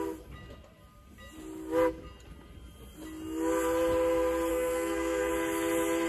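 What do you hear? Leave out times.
Steam locomotive whistle sounding several notes at once. It blows a long blast, a brief toot.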